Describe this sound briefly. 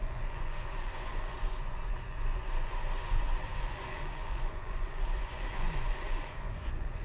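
Wind buffeting an action camera's microphone on a moving bicycle, a steady low rumble, with the tyres running on an asphalt path.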